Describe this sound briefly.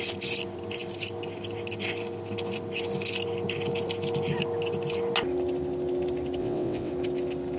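Small hand-held Caran d'Ache pencil sharpener shaving a pastel pencil.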